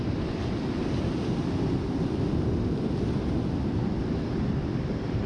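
Sea swell breaking and washing over shoreline rocks in a steady rush of surf, mixed with wind noise on the microphone.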